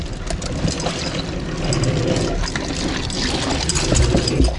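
Water sloshing and splashing in an ice-filled fish tub as a freshly caught mahi-mahi is handled in it, with scattered knocks.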